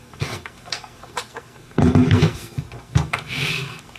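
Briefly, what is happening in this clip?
Hard plastic clicks, knocks and rubbing as a DX Build Driver toy belt and its Full Bottles are handled.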